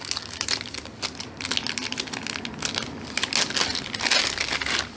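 Plastic packaging crinkling and rustling as small accessories are handled, with one sharp click about two-thirds of the way through.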